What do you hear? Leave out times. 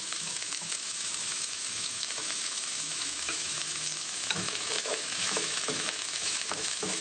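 Chopped onion hitting hot oil in a frying pan and sizzling over medium heat.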